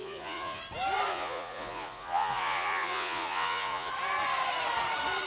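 Spectators' voices shouting and calling out to the fighters, many overlapping at once in a large hall.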